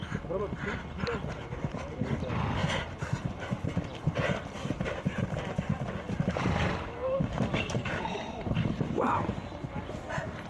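A horse cantering on grass turf: a run of hoofbeats that grows loudest as the horse passes close, about two-thirds of the way through.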